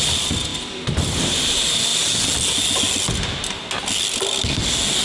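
BMX bike riding a skatepark bowl: tyres rolling on the ramp, with three sharp knocks as the bike hits and lands on the ramp during a bar-spin trick, the last, near the end, the loudest.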